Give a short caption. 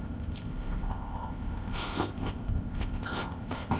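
A person eating a Big Mac roll with lettuce.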